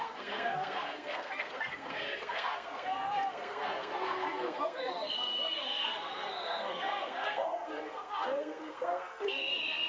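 Spectators in the stands talking and shouting over one another. About halfway through, two steady high whistle tones sound together for about two seconds, and again near the end: referees' whistles blowing the play dead after the tackle.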